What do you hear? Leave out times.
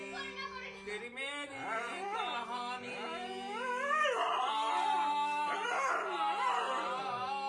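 A dog howling along with a man singing to a harmonium; the harmonium's reeds hold steady chords under the gliding voices.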